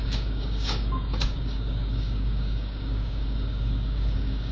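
A few light clicks and taps of tarot cards being drawn and laid on a cloth in the first second and a half, over a steady low background hum.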